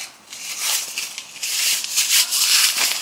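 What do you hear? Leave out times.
Rustling and crinkling of fabric and gear bags being handled and folded, in irregular bursts with short quieter gaps between.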